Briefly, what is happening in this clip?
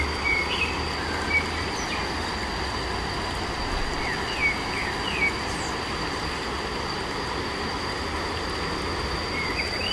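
Outdoor countryside ambience: a steady high-pitched insect drone over an even hiss.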